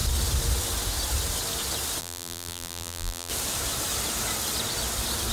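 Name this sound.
wind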